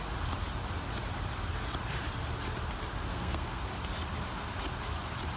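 Thinning shears snipping through a terrier's tail fur: quick, faint, irregular snips, about three a second.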